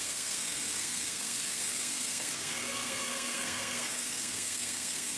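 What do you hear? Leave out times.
Hightex hot air welding machine running while seaming PVC fabric: a steady, loud hiss of hot air from the welding nozzle. Under it is a steady motor whine that drops out and comes back several times.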